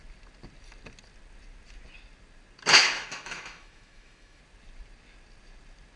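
Rotted RV roof framing and panelling being torn apart by hand: small cracks and crackles, then one loud sudden crack and tear about two and a half seconds in that dies away over about a second.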